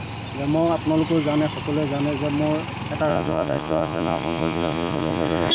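A man speaking in Assamese at a press interview, talking steadily throughout, over a faint steady background hum.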